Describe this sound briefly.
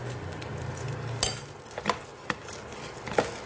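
Kitchen utensils clinking on a nonstick frying pan while a hot cake cooks.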